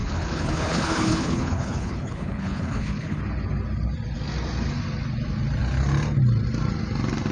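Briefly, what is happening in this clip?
Road traffic heard from a moving car: a steady engine and road rumble.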